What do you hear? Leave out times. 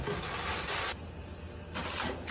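Thin plastic wrapping crinkling as a large nonstick stock pot is pulled out of it.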